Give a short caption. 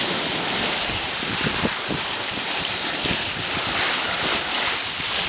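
Bow wave and wash rushing along the hull of a wooden sailing lugger under way through a choppy sea, with wind buffeting the microphone in gusts.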